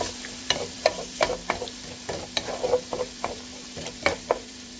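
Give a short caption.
Spatula stirring and scraping sliced onions and salsa around a nonstick frying pan as they sizzle in oil.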